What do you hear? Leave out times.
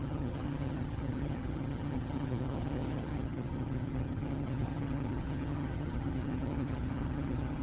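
Steady engine and road noise of a vehicle driving slowly.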